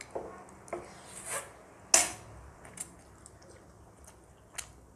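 Close-up eating sounds: forks clicking against plates and a metal tray, mixed with short mouth noises of noodles being eaten. The loudest knock comes about two seconds in.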